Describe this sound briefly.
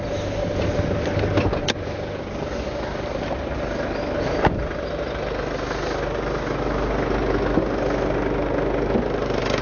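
Infiniti Q50's engine idling steadily.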